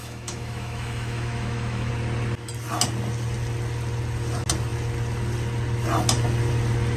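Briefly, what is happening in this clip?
Metal spatula scraping and clinking against a steel kadai as fried rice is stirred, about eight short knocks spread through the stirring, over a steady low hum.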